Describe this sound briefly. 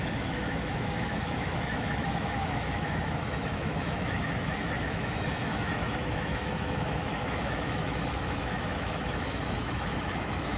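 Diesel engine of a semi tractor running steadily at low speed as the truck moves a mobile home into position.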